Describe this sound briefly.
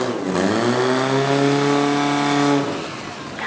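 Portable fire-pump engine running hard under load.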